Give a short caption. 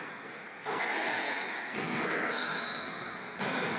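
Squash rally: the ball cracking off rackets and the court walls, each sharp hit echoing round the court, with short high squeaks between the hits.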